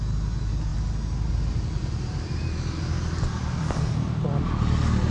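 A vehicle engine running steadily on the move: a low drone with road noise, growing a little louder near the end.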